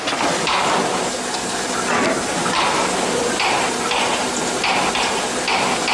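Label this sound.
steam locomotive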